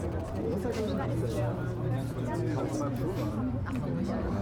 Kalk-Mülheimer Str, Kalk, Köln - Baustelle Kalk, exhibition ambience
Baustelle Kalk is a rising project-space based in Cologne's infamous worker's district Kalk.
It is a place where ideas can develop. Our premises offer the perfect space for innovative concepts and niched culture. We host readings, performances, exhibitions etc. and are proud to support (young) talents from all over the world.
27 March 2014, 19:00